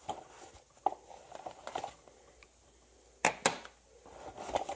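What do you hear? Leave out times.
Makeup products and packaging being handled and taken out of a makeup case.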